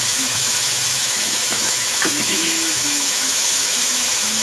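Chopped onions, tomatoes and green chillies sizzling in hot oil in a frying pan, a steady hiss, as the tomatoes cook down to soften.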